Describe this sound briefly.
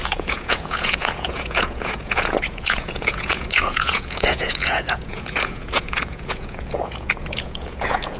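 Close-miked chewing and biting of McDonald's fast food, mostly French fries.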